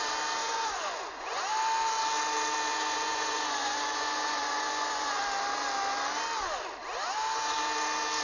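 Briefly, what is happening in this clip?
Milwaukee battery-powered top-handle chainsaw with a 14-inch bar cutting through a seven-inch spruce log: a steady high electric motor whine with chain noise, sagging a little in pitch under load.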